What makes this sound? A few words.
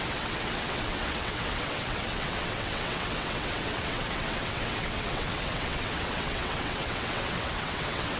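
static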